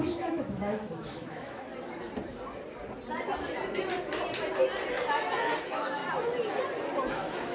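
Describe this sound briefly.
Indistinct talk of several people at once in a large room, overlapping voices with no clear words.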